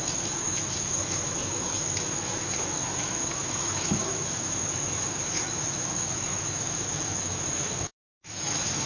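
Steady high trilling of crickets, with a few faint taps of a knife cutting through dough onto a stone counter. The sound cuts out completely for a moment near the end.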